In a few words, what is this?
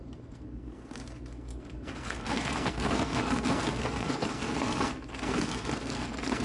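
plastic bag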